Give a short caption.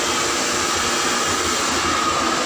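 Handheld electric hair dryer blowing steadily, a continuous rushing hiss with a steady high whine, as hair is blow-dried with a round brush.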